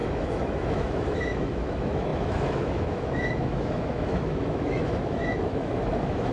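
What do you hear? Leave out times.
Freight train of autorack cars rolling across a steel girder bridge.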